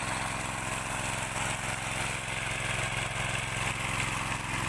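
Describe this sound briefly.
Small Robin petrol engine running steadily, driving a high-pressure spray pump.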